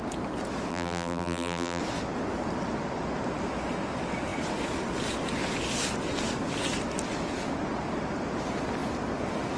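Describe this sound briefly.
Steady rush of a fast-flowing river mixed with wind buffeting the microphone.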